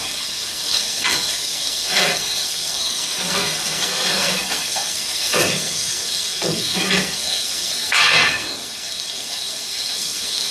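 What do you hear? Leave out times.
Scattered metal clanks and knocks from inside a steel cabinet smoker as its grates and racks are handled.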